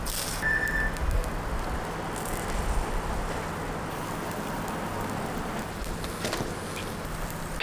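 Steady low background hum, with a metal spatula scraping and clicking against the crepe griddle near the end.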